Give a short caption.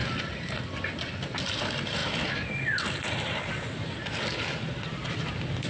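Wood fire under a cooking wok crackling with scattered sharp pops, while a long piece of firewood is pushed and scraped into the embers.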